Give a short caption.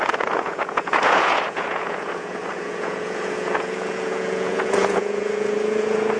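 Motorcycle engine running while riding, its pitch drifting up and down with speed, with heavy wind buffeting on the microphone.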